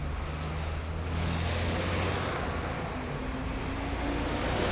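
Close street traffic: a double-decker bus drives past with a rising rush of engine and tyre noise over a steady low hum, and another engine comes up toward the end.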